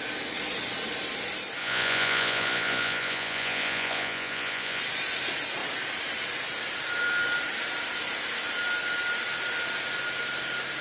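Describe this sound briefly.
Automated sawmill timber line running: a steady mechanical din of roller conveyors and machinery, with a faint thin whine throughout.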